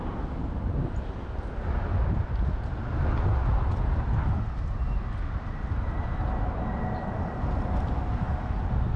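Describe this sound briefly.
Traffic and road noise heard from a moving bicycle, with a heavy low wind rumble on the microphone.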